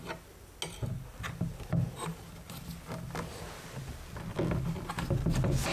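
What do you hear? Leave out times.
Knocks and clatter of a plastic intake manifold and an idle control valve being handled on a wooden workbench.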